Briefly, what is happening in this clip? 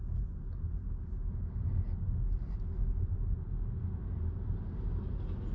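Low, steady rumble of tyre and road noise inside the cabin of a Volvo EX30 Twin electric car, growing slightly louder as the car speeds up from about 25 to 42 km/h.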